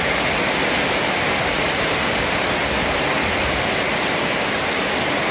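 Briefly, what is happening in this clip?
Heavy rain falling as a steady, even hiss.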